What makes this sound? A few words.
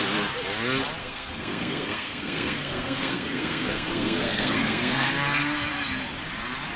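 motorcycle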